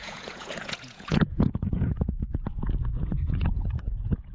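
Splashing of shallow water around a wading angler's legs, then, about a second in, the camera goes under the surface: a muffled underwater rumble full of bubbling clicks, which stops just before the end.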